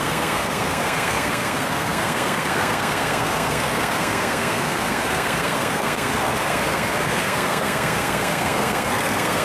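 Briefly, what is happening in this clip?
A steady, even rushing hiss that does not change or break.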